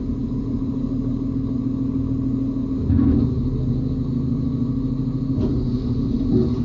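Labrie Expert 2000 automated side-loader garbage truck's diesel engine running steadily with the hydraulics working as the arm lowers an emptied compost bin back to the curb. A single loud thump comes about three seconds in as the bin is set down.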